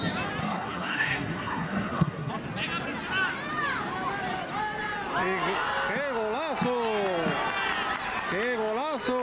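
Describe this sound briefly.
Overlapping shouts and calls from children and adults during a youth football game.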